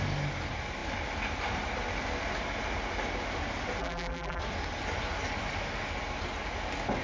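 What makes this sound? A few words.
vehicle engine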